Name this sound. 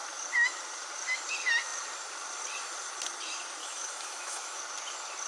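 insects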